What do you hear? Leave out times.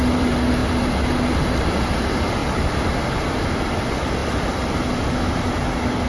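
Large cruise ferry passing close by through broken sea ice: a steady low rumble with a hum from its engines and machinery, easing slightly as it moves away.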